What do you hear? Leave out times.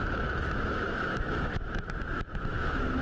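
Super Puma helicopter running loud overhead during a winch hoist: a steady high turbine-and-gearbox whine over heavy rumble, with a few brief dips.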